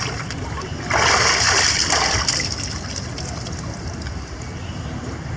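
Water splashing as macaques move through a shallow pool and climb out onto stone steps: a few small splashes, then a louder burst of splashing about a second in that lasts just over a second.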